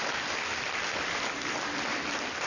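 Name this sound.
crowd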